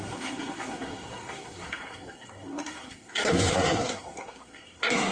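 Beef stock in a large pot being stirred with a long metal skimmer, the liquid swirling and sloshing. Two louder surges of sloshing come, one about three and a half seconds in and another about a second later.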